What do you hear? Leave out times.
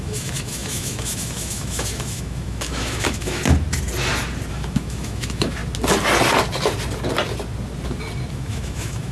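Trading cards being handled and flipped through: quiet sliding rustles and a few light taps.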